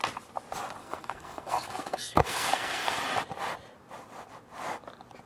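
White plastic bag rustling and crinkling as it is handled and moved, with one sharp knock about two seconds in; the rustling dies down to a few soft taps near the end.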